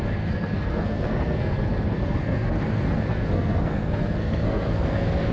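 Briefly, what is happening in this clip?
Wind buffeting the microphone on a Honda scooter ridden at about 60–70 km/h, over the steady hum of the scooter's engine and tyres on the road.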